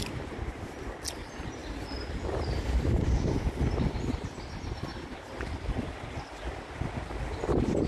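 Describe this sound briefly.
Outdoor town ambience while walking: wind gusting on the microphone in a few swells, with faint bird chirps and a low background of distant traffic.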